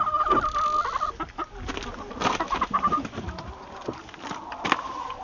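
A hen giving three drawn-out, wavering calls with clucks, mixed with rustling and knocks as she is handled.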